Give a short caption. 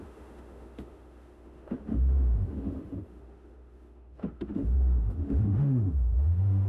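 Personal watercraft (jet ski) engine running with a steady low drone.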